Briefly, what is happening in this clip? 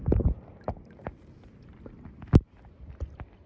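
Steady rushing noise.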